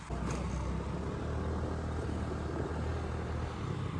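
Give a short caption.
Motorcycles riding along a busy street.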